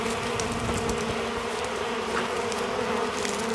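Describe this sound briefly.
A disturbed colony of wild honeybees buzzing in a steady drone as their nest in a tree trunk is smoked and opened, with faint scattered clicks.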